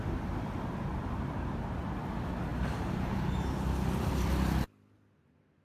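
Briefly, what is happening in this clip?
Road traffic on a city street.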